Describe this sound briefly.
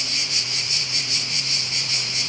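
Cicadas singing in pine trees: a dense, steady, finely pulsing chorus, with a faint low hum underneath.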